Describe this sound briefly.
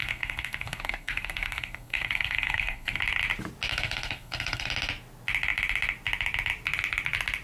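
Fast typing on a mechanical keyboard fitted with Aflion Thunder heavy tactile switches: a steady clatter of keystrokes.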